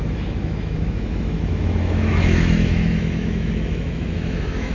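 Diesel engine of a Kobelco long-reach excavator running with a steady low hum, growing louder for about a second and a half around the middle.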